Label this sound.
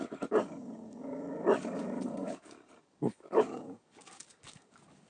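dog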